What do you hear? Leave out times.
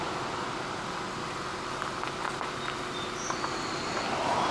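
Steady outdoor background noise, a hiss and hum.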